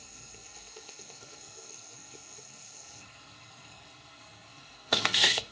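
UniStrip 2015-style benchtop wire stripping machine running one strip cycle on an inserted wire end about four and a half seconds in: a loud, brief mechanical burst of about half a second, over a faint steady hum.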